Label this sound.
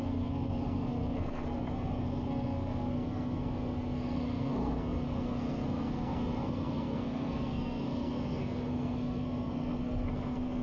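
excavator engine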